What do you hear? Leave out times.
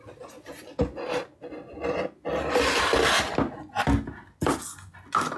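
A sheet of watercolour paper being handled and turned on a table.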